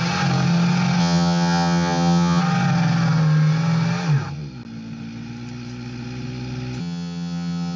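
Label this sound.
chainsaw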